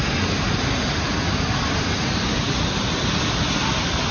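Hurricane wind rushing steadily through trees, with gusts buffeting the microphone as a low rumble.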